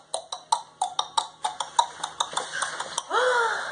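A woman imitating a horse with her mouth: rapid tongue clicks, about five a second, mimicking the clip-clop of hooves, then a short vocal whinny rising and falling in pitch near the end.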